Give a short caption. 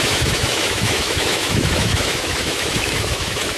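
Steady rushing hiss of wind with irregular low gusts buffeting the microphone, and a faint rustle of dry sticks and leaves as firewood is pulled from a brush pile.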